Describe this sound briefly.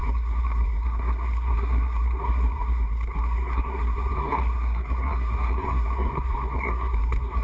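Steady wind rush buffeting the microphone of a handlebar-mounted camera on a moving road bicycle, a deep low rumble over the hiss of tyres on pavement.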